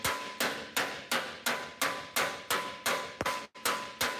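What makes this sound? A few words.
hammer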